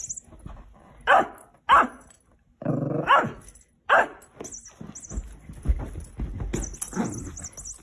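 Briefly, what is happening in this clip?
Small dog barking in play, a dozen or so short, sharp barks spread out with pauses, often two in quick succession.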